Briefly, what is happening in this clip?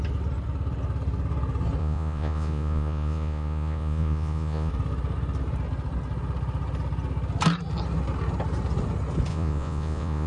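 Small single-cylinder go-kart engine running steadily on a compact off-road buggy as it rolls downhill, with the loose cargo bed rattling.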